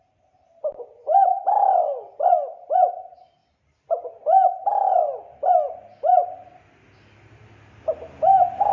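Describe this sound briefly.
Spotted dove (tekukur) cooing.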